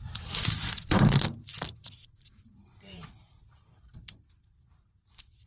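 Handling noise behind a car dashboard: two short bursts of rustling and clatter, the louder about a second in, then a few faint clicks.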